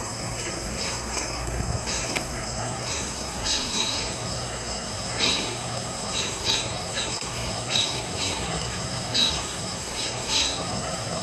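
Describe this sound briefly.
Steady high-pitched drone of insects.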